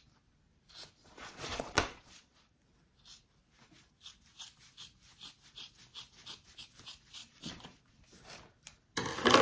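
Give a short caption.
Scissors snipping through stitched bag fabric, trimming a seam allowance down in short, scattered cuts with pauses between them.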